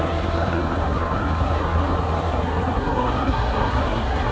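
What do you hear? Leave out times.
Scania 164L 580 V8 diesel on open exhaust pipes, cruising with a steady deep drone inside a road tunnel, mixed with tyre and air noise as the camera runs alongside.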